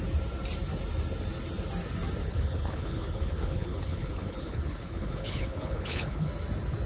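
Crickets chirping steadily, with a few brief scraping knocks from an aluminium cooking pot being handled on a wood-fired stove: one about half a second in and two close together near the end.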